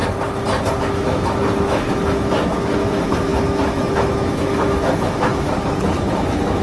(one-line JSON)
{"title": "Moving Stairway, Metro Station Jacques Brel, Anderlecht, Belgium - Metro-Station Jacques Brel", "date": "2016-10-15 16:00:00", "description": "Moving Stairway and Ambiance of the Metro-Station Jacques Brel in 1070, Anderlecht/Belgium.", "latitude": "50.85", "longitude": "4.32", "altitude": "37", "timezone": "Europe/Brussels"}